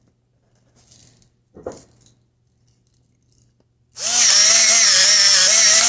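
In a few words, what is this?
pepper grinder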